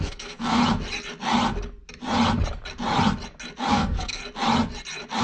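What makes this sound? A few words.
file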